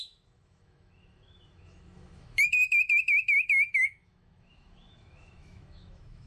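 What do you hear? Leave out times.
Orange-headed thrush singing.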